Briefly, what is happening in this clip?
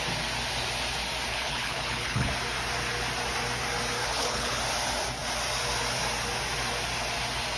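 Rotary floor scrubber running on a wet, soapy wool rug: a steady motor hum with a constant tone under the churn of the brush on the wet pile.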